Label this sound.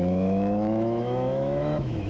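motorcycle engine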